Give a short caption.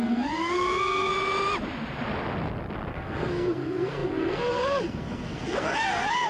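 Brushless motors of a 5-inch FPV racing quadcopter (EMAX RS2205-S 2300KV) whining, the pitch rising and falling with the throttle.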